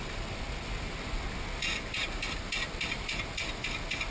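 Fishing reel clicking under the load of a hooked fish: faint, even clicks at about three to four a second, starting about two seconds in.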